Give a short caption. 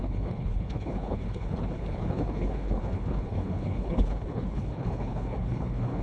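Wind buffeting the microphone of an action camera mounted on a bicycle riding at speed, a steady low rumbling noise mixed with tyre hiss on a wet road.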